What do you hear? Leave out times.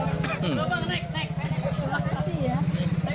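A small engine idling close by, a steady low hum with a fast, even pulse, with people talking over it.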